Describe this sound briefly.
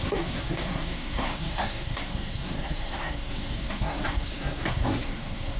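Shrimp and chopped garlic sizzling in hot oil in a nonstick frying pan, with a steady hiss. A wooden spatula stirs them, scraping and tapping against the pan at irregular moments.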